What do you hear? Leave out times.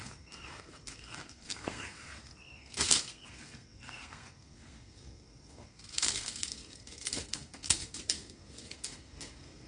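Metal tent poles being unpacked from a nylon stuff sack and fitted together: rustling of fabric and a string of short sharp clicks and clacks as the pole sections knock and snap into each other. A faint steady high whine runs underneath.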